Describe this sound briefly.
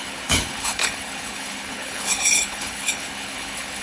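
Steel parts and loose hardware knocking and clinking during bracket assembly.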